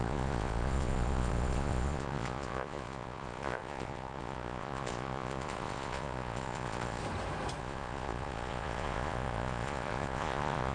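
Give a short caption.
Steady engine and road noise of a vehicle driving behind a fire company rescue truck, heard from inside the following vehicle.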